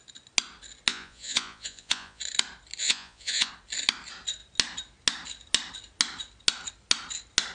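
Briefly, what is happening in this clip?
Hammer blows on a steel hand chisel cutting a hole into the top of a stone block.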